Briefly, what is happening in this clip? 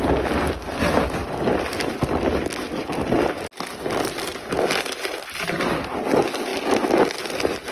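Blocks of gym chalk being crushed and crumbled.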